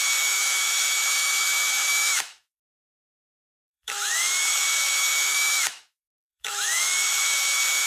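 Cordless 18-volt drill boring holes through stacked white plastic cutting-board mounts, in three runs of a few seconds each. Each run starts with a quickly rising whine as the motor spins up, then holds a steady pitch while the bit cuts.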